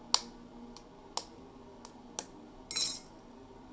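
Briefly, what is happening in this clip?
An egg knocked against a stainless steel bowl to crack it: a string of sharp, irregular clinks.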